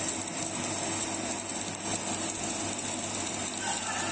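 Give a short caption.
Flux-cored MIG arc welding 304 stainless steel with 308L wire, the arc crackling and sizzling steadily and without a break, over a steady hum.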